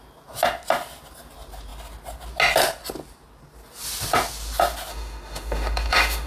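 Chef's knife cutting through a kabocha squash on an end-grain wooden cutting board. The blade knocks sharply on the board in pairs, four times about every two seconds.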